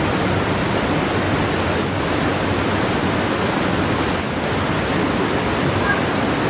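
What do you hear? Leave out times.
Rushing water of a rocky mountain stream cascading over boulders.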